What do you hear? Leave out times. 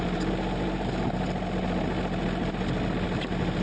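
John Deere 770 compact tractor's three-cylinder diesel engine running steadily while its front loader pushes and scoops snow.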